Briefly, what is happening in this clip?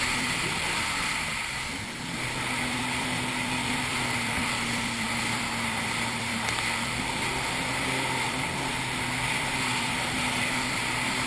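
Jet ski engine running steadily under way.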